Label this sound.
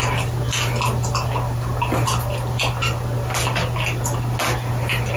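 clicks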